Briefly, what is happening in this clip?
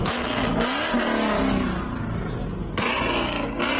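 Ford Mustang engine revved hard, its pitch climbing and falling, while the exhaust shoots flames.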